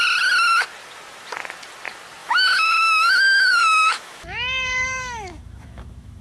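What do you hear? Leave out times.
Cats meowing, one after another. First young kittens give short, thin, high mews several times.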